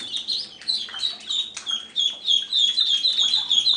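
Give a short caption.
A group of Pekin ducklings peeping rapidly and loudly in a tiled shower.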